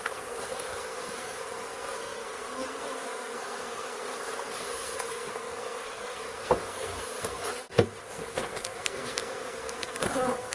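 Steady buzzing of a large wild honeybee colony, stirred up while its comb is being cut out. A couple of sharp knocks sound past the middle.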